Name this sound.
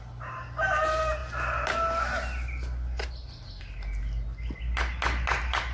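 rooster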